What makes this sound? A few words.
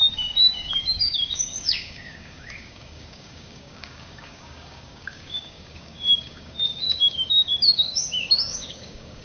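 songbird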